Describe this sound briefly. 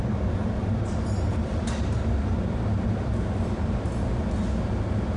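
Steady low roar of a gas-fired glass furnace in a glassblowing workshop.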